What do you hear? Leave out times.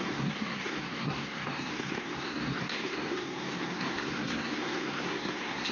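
Steady rain falling during a thunderstorm, with many sharp ticks of drops striking nearby surfaces.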